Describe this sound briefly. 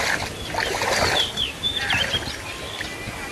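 Footsteps wading through a shallow stream.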